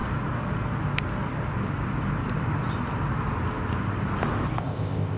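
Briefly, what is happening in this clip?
Steady outdoor background noise, a low hum like distant traffic, with a few faint clicks.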